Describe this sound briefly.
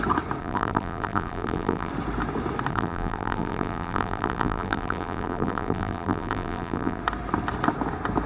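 Wind rushing over the microphone of a wing-mounted camera on a hang glider in soaring flight. The noise is steady, with scattered light ticks and knocks.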